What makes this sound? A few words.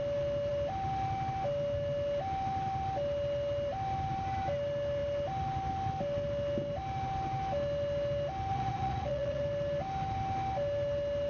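level crossing alarm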